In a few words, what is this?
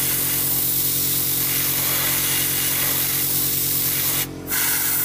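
airbrush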